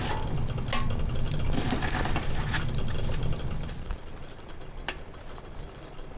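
Wood fire crackling in a wood-burning stove: scattered sharp pops and snaps, over a low rumble that drops away about three and a half seconds in.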